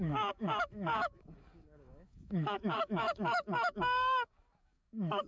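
Goose honks: a few short honks, then a rapid run of them, one longer steady honk about three and a half seconds in, and two more short honks near the end.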